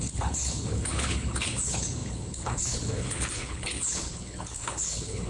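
Rotary filling and screw-capping machine for small glass olive oil bottles running: a steady low hum with a sharp clack and hiss about once a second as the turntable steps the bottles on and the capping head works.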